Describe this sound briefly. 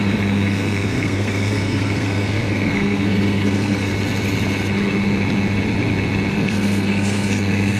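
Wood lathe running steadily, its motor humming.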